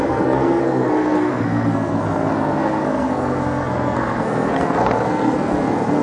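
A motor engine running steadily, its pitch drifting slowly up and down.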